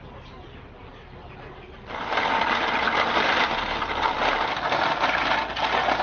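River snails being scrubbed by hand in salted water in an aluminium basin: about two seconds in, a loud, rapid clatter of shells knocking against each other and the metal bowl starts, with water sloshing.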